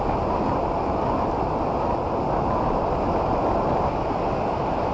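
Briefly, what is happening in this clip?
The S800 FPV aircraft's electric motor and propeller running steadily in flight, heard from its onboard camera under a continuous rush of wind.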